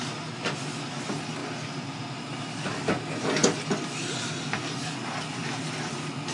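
Pasta being stirred and tossed in a nonstick frying pan over a gas burner: a steady hiss under scattered light clicks and scrapes of chopsticks and a wooden spatula against the pan, the sharpest about three seconds in.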